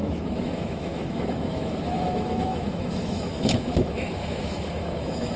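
Small outboard motor running steadily at trolling speed, with a faint wavering whine and water and wind noise around the boat. Two sharp knocks come about three and a half seconds in, a third of a second apart.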